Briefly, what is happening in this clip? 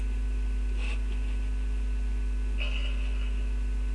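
Loud, steady, low electrical mains hum on the recording, with a few faint clicks and soft noises over it.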